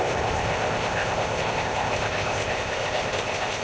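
Steam-hauled passenger train moving away along the line: a steady noise of wheels on track, with a low hum that stops about three seconds in.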